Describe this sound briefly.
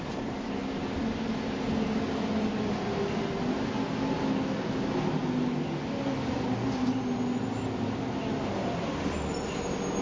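Cabin ride noise of a 2010 Nova Bus LFS city bus under way: a steady drone from the engine and driveline over road rumble.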